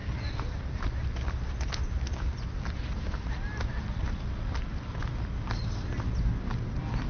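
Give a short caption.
Footsteps of a person walking, as short irregular clicks over a steady low rumble on the microphone, with indistinct voices in the background.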